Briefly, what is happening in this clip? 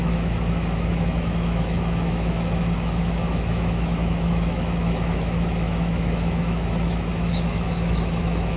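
A steady mechanical hum with a constant low drone that does not change at all.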